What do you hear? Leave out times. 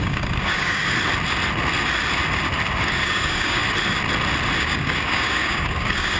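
Skydiving freefall wind rushing over a helmet-mounted camera's microphone: a loud, steady rush of air at terminal velocity.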